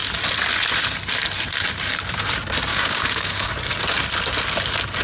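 Paper sandwich wrapper being unfolded by hand, crinkling and rustling in a continuous run of quick, sharp crackles.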